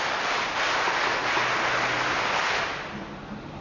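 Large crowd answering a spoken Islamic greeting together, many voices merging into one loud wash that dies away about three seconds in.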